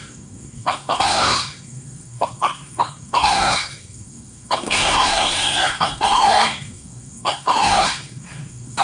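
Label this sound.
rooster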